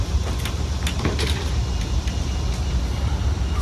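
Short plastic-and-metal clicks and rattles from a push mower's grass catcher bag being handled and unhooked, about half a second in and again around one and a half seconds in, over a steady low rumble.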